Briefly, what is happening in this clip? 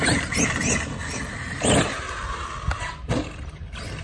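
Arrma Kraton EXB electric RC monster truck driving over grass, its brushless motor whining up and down with the throttle. Several sharp knocks come from landings and bumps.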